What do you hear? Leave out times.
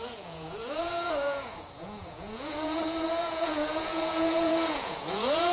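Electric drive motor and gearbox of a radio-controlled Tamiya Blizzard tracked model whining, its pitch rising and falling several times with the throttle.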